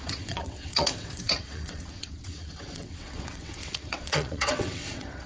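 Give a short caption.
Wood-burning kitchen stove being tended: scattered sharp clicks and knocks from the firebox and the stove's metal parts over a low steady rumble.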